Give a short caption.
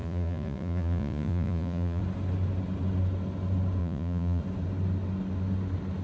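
Kubota DC60 combine harvester's diesel engine running steadily as it cuts rice, a low steady drone that grows slightly fainter as the machine moves away.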